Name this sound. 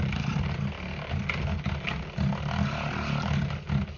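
stick blender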